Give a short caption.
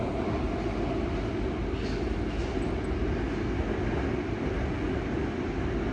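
Yokohama Municipal Subway 3000R-series train running through a tunnel, heard from inside the passenger car: a steady, loud rumble of wheels on rails and running gear.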